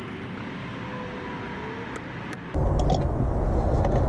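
A steady low rumble of background noise, which suddenly becomes much louder and heavier about two and a half seconds in.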